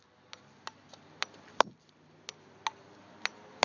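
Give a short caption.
Table tennis ball in a long, unbroken rally.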